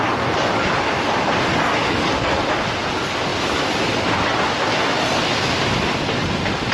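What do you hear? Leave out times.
Narrow-gauge acid tank wagons rolling past steadily: a continuous rush of wheels on rail, with wheel clacks and scattered sharp clicks at uneven times.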